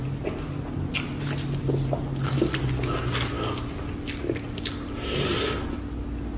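A person chewing a mouthful of burger close to the microphone: quiet wet chewing with scattered small mouth clicks and smacks, and a soft breathy hiss about five seconds in.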